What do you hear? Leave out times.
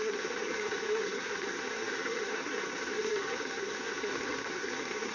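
Film projector running: a steady mechanical whir and hum with a couple of fixed pitches, unbroken across the picture's scene changes.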